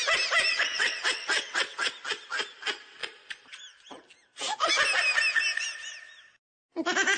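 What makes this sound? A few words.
laughter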